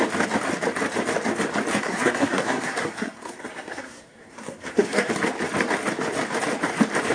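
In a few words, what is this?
water sloshing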